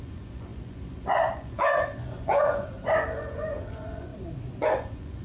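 Timneh African grey parrot imitating a dog's bark: five short barks, the fourth drawn out into a falling whine.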